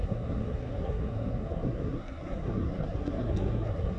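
Wind rumbling on the microphone of a camera carried on a moving bicycle: a steady low rumble.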